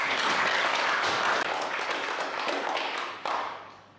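Audience clapping, many hands at once, starting suddenly and louder than the speech around it, then dying away just before the end.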